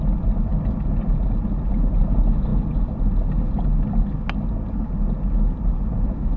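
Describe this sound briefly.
Inside a car's cabin while driving on a gravel forest track: engine drone and tyre rumble over loose gravel, rough and uneven.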